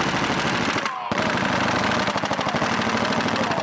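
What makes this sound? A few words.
machine gun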